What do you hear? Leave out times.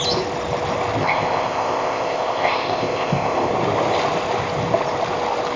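Water sloshing and splashing as a herd of African elephants wades and bathes in a waterhole, with a steady hum underneath. Short bird chirps come in several small bunches.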